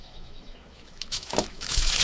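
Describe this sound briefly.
Aluminium foil crinkling as hands fold and press it around food.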